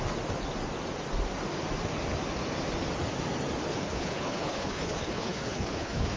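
Surf breaking on the beach mixed with wind on the microphone: a steady rushing noise, with a few soft low thumps.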